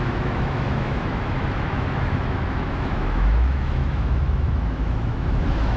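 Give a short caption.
Honda Odyssey minivan driving, heard from a camera on its roof: a steady low rumble of road and engine noise with wind rushing over the microphone.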